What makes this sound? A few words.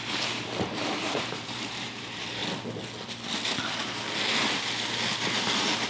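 plastic bag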